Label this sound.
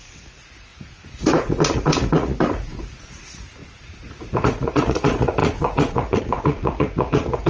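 scooter stem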